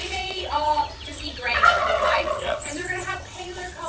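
A domestic turkey gobbling once, briefly, about two seconds in, over people talking.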